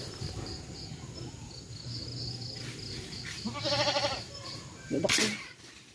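A single sharp shot from an FX Impact PCP air rifle about four and a half seconds in, the loudest thing here. Just before it, an animal gives one short, wavering bleat-like call.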